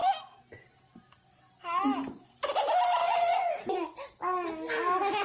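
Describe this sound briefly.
Babies laughing in repeated bursts of high-pitched giggles and belly laughs, with short pauses between them.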